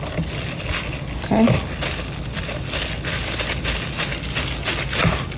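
Disposable plastic food-prep gloves crinkling and rustling as hands grab and pull apart raw ground beef in a plastic mixing bowl, a string of faint irregular rustles. A brief voice sound about one and a half seconds in.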